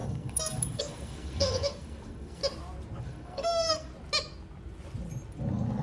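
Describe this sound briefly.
Dalmatians play-fighting on a sofa: repeated high-pitched whines and yelps.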